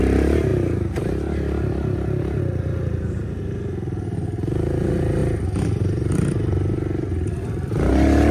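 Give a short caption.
2016 Kawasaki KLX110 pit bike's small air-cooled four-stroke single-cylinder engine being ridden hard, revving up and down as the throttle opens and closes.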